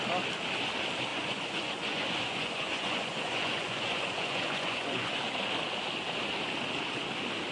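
Shallow rocky creek with a strong current rushing over rocks and small cascades: a steady hiss of whitewater.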